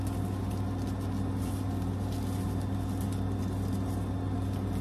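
Steady low room hum with faint rustling of a ribbon braid being handled.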